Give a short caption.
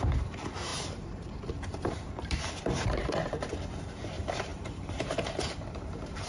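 Objects being handled, making scattered clicks and knocks.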